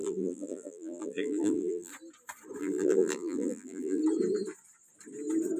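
Gubbara (balloon) pigeons cooing: five low coo phrases, each about a second long, with short pauses between them.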